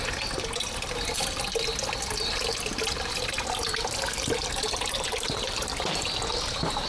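Water trickling at a temple ladle basin, a low steady splash. Footsteps on stone steps come in from about four and a half seconds in.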